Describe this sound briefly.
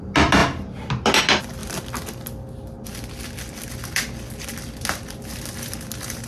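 Kitchen handling sounds: scattered sharp clinks and knocks of dishes and utensils.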